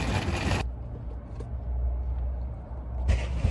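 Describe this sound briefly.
Grocery boxes and cartons being handled and set into a car's cargo area.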